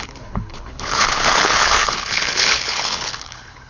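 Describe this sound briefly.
Foil trading-card pack wrappers crinkling and tearing as packs are ripped open and handled, in repeated bursts.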